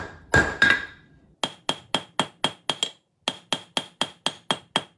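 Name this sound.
hammer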